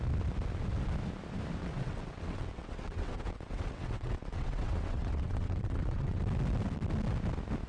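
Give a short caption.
Loud, harsh, distorted noise with a heavy low rumble that swells and fades, broken by brief dropouts.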